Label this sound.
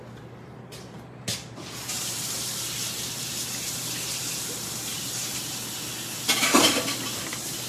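water tap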